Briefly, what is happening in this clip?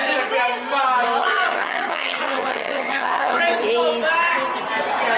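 Group chatter: several women talking over one another at a table in a restaurant dining room, no single voice standing out.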